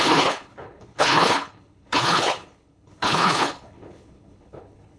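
Electric mini chopper pulsed four times in short half-second bursts, about one a second, coarsely crushing biscuits so that some pieces stay chunky. A small click near the end.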